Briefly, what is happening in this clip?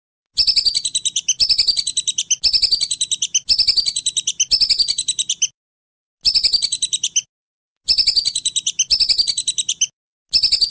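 Whistling duck (belibis) calls.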